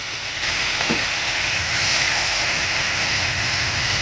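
Chilli masala thinned with water sizzling in a hot non-stick frying pan as it is stirred with a slotted spatula. The steady hiss grows louder about half a second in.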